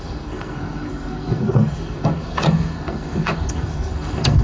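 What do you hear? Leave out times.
Sharp metal clicks and knocks from a rusted light machine gun's parts being worked loose and taken apart by hand.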